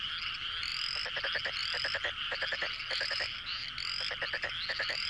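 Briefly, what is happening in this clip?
Chorus of frogs calling over one another.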